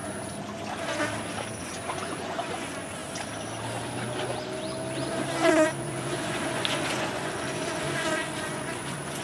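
Insects buzzing: a low fly-like buzz and a steady high-pitched whine broken by short gaps. A few brief chattering calls come through, the loudest about halfway.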